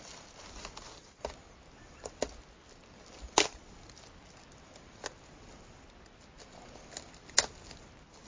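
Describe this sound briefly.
Plastic wrapping and packing tape rustling and tearing as a parcel is pulled open by hand, with several sharp snaps.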